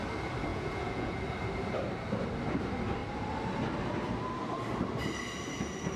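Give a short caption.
R68 subway train pulling out and accelerating.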